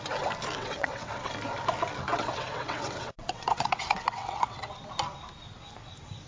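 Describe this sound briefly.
Chickens clucking.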